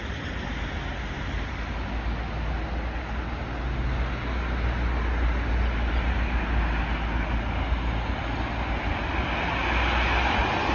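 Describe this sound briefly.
Steady low rumble of vehicles.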